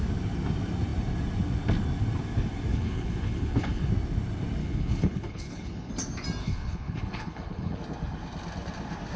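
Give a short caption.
Electric streetcar running on the track: a steady low rumble of motors and wheels, with repeated clicks as the wheels cross rail joints.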